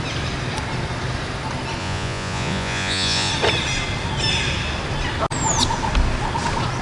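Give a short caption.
Animals calling outdoors: scattered short, high-pitched chirps and squeaks, some sweeping downward, over a steady low background rumble.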